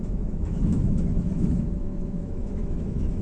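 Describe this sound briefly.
IVECO Crossway LE bus with its Cursor 9 straight-six diesel, heard from inside the cabin: a steady low engine drone with a whine that glides up and down in pitch.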